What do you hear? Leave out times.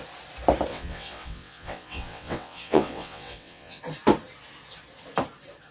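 A spoon stirring batter in a plastic bowl, knocking and scraping against its sides.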